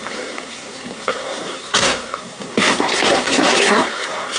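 Small wooden blocks for knife handles knocking and clattering against each other in a cardboard box as they are handled, with the cardboard rustling. One sharp knock comes about two seconds in, then a run of clicks and rustles for about a second.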